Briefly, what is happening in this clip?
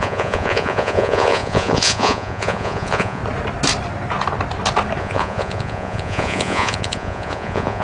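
Screwdriver turning screws out of a fan's plastic base, with scattered small clicks and scrapes of metal on plastic as the parts are handled.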